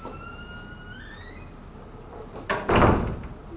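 A drawn-out squeak that rises in pitch over about a second and a half, then a click and a loud thud near the end.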